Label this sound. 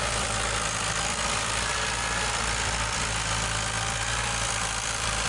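diesel engine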